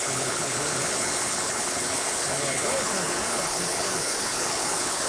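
Shop-Vac wet/dry vacuum running steadily at full power: a loud, even motor-and-fan rush with a thin steady whine. A man's voice is barely audible underneath, drowned out by the vacuum.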